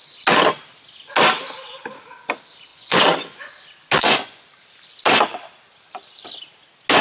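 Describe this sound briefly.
Meat cleaver chopping through raw beef rib bones on a wooden chopping block.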